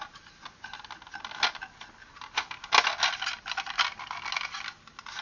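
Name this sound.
metal rod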